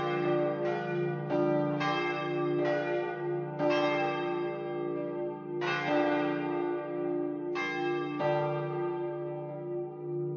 vianden, bell tower
Inside the bell tower of Vianden.
First recording - the bells starting one after the other until they all play and finish together.
Vianden, Glockenturm
Im Glockenturm von Vianden. Erste Aufnahme - die Glocken beginnen eine nach der anderen bis alle zusammen klingen und zusammen aufhören.
Vianden, clocher
À l’intérieur du clocher de l’église de Vianden.
Premier enregistrement – les cloches se lancent les unes après les autres puis jouent et s’arrêtent ensemble.
Project - Klangraum Our - topographic field recordings, sound objects and social ambiences
Vianden, Luxembourg, 4 August 2011, ~14:00